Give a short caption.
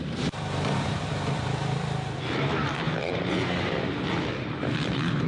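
Suzuki RM-Z450 motocross bike's four-stroke single idling steadily.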